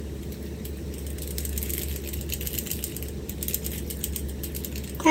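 Light, rapid clicking as powdered decorating sugar is dusted over a cake, over a low steady hum. A short vocal 'ah' comes near the end.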